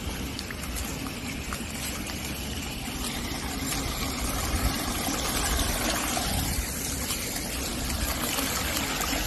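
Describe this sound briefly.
Running water trickling steadily, with scattered light ticks over it.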